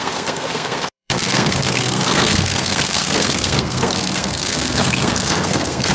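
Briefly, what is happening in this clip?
Twin-shaft shredder cutters crunching and tearing plastic and scrap, a dense run of cracking and snapping.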